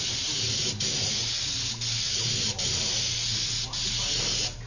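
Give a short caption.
Small airbrush spraying StewMac lacquer melt, a butyl cellulose solvent, over an old lacquer finish to soften it so that new lacquer will bond.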